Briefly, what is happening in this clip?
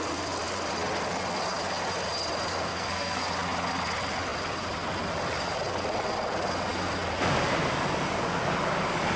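Eurocopter EC725 Caracal twin-turbine military helicopter hovering low: steady rotor and engine noise, with a thin high whine in the first part.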